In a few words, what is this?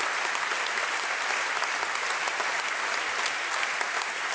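crowd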